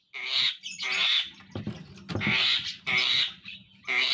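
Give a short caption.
Javan myna calling.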